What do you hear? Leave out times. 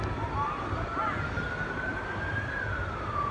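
Several emergency-vehicle sirens wailing at once, their pitches rising and falling slowly and crossing each other, over a steady low rumble.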